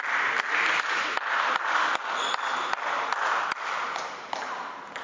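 Spectators applauding after a point, with sharp individual claps standing out about two or three times a second. The applause dies away about four seconds in.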